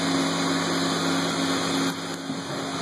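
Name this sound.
electric motor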